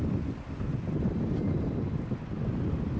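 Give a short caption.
City road traffic noise, with low rumbling surges through the first two-thirds.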